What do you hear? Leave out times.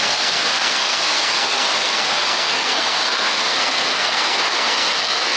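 Steady rush of white water from a brook cascading down rock slabs, with surf churning against the boulders at the shore.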